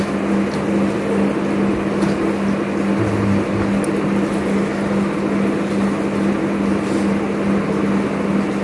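A steady machine hum with one constant low tone and an even hiss, unchanging throughout.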